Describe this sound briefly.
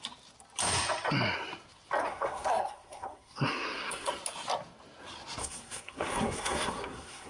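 Socket ratchet wrench clicking in short runs while bolts are worked under a vehicle, mixed with irregular clanks, scrapes and rustles of tools and metal parts being handled.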